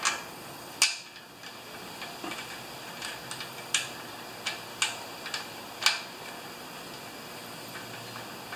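Scattered small clicks and taps of metal parts being handled at the brush bracket of a generator's alternator end, the loudest about a second in.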